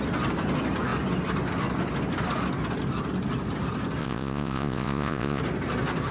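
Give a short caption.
New Idea corn picker running off a tractor's PTO, a steady mechanical run over the tractor engine with a light rattle of chains and moving parts throughout. The slip clutch, cleared of packed dirt, is no longer tripping: everything is working.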